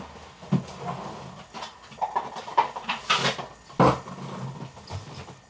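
Glass whisky bottles knocking and clinking as they are moved about on a table while a bottle is picked up. There are a few sharp knocks, the loudest about three and a half seconds in, over faint shuffling.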